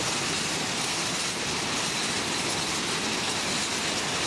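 Coal train's hopper wagons passing at speed close by, steel wheels on the rails making a steady, very loud noise.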